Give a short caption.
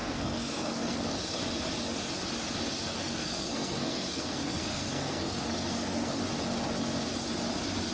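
Bell 429 GlobalRanger helicopter running on the ground, its twin turboshaft engines and main rotor making a steady, unbroken whine and rush.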